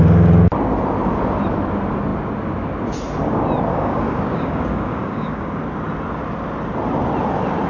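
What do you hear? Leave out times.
Scania 94D fire engine's diesel running amid road traffic.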